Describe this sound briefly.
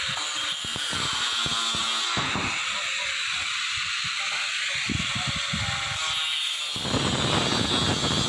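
Handheld angle grinder cutting through a corrugated steel deck sheet: a steady loud whine and grinding hiss, its pitch wavering as the disc bears into the metal.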